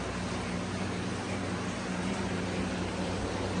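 Aquarium equipment running in a fish room: a steady low hum with an even hiss over it, typical of air pumps and filters.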